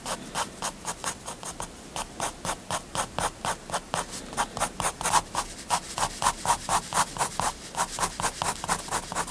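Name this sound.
pen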